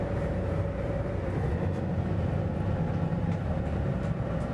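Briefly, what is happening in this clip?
Volvo B7TL double-decker bus running on the road, heard from inside the bus: its six-cylinder diesel engine and drivetrain give a steady low rumble.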